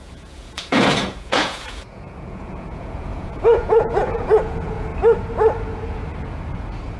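Two heavy thumps about half a second apart. About two seconds later a dog barks six times in quick succession.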